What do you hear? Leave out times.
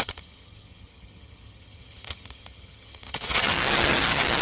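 Radio static from an analog FPV video receiver.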